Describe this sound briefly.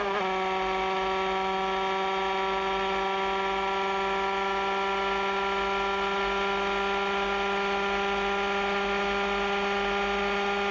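Honda CR80 80cc two-stroke engine in a Honda RS road-racing motorcycle, heard from onboard at full throttle: its pitch climbs through each gear and dips at four quick upshifts.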